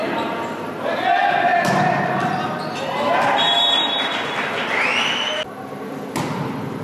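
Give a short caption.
Volleyball rally in a gymnasium: several sharp smacks of the ball being hit, mixed with players' shouted calls and spectators' voices, all echoing in the hall.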